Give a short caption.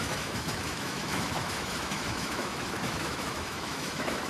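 Violent hailstorm in strong wind: a steady roar of wind and falling hail, with many small sharp hits of hailstones striking the ground and surfaces.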